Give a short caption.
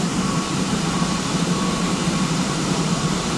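Steam escaping from a standing BR Britannia-class Pacific steam locomotive: a steady hiss over a low rumble.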